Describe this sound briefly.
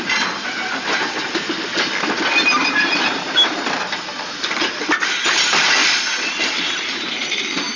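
A rake of empty coal hopper wagons rolling past, the wheels clattering and knocking over rail joints and points, with brief high-pitched squeals of wheel on rail.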